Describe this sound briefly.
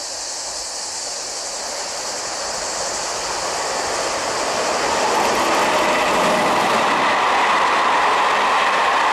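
Passenger train of locomotive-hauled coaches passing on the line: wheels rolling and clicking over the rails.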